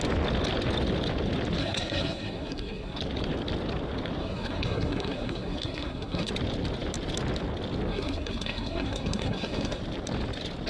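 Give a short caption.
Merida mountain bike riding fast down a stony forest trail: tyres rumbling over loose rock and roots, with wind rushing on the microphone and many small sharp clicks and rattles from the bike over the rough ground.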